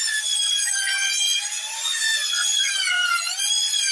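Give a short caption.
High-pitched whine of an electric woodworking power tool running off-screen.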